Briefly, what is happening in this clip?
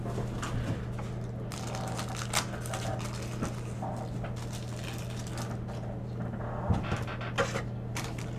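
Trading cards being handled: scattered light clicks and taps as the cards are flicked through and set down, over a steady low electrical hum.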